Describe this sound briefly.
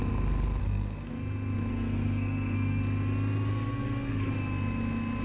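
RC model helicopter's motor running steadily, loud and close through its onboard camera.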